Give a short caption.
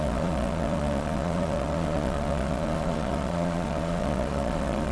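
A steady, unchanging low drone of several held tones over a faint hiss, with no change in level or pitch.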